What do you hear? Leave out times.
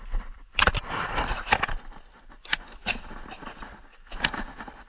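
Motorbike riding over a bumpy dirt track: uneven engine and road noise with a steady low rumble, and a few sharp knocks and rattles as it goes over bumps.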